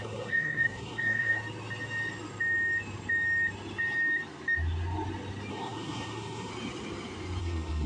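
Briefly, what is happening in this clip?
Komatsu GD535-5 motor grader's diesel engine running.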